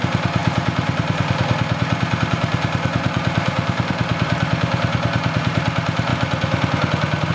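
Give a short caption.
Small stationary engine running steadily just above idle with its governor off, belt-driving an alternator under load.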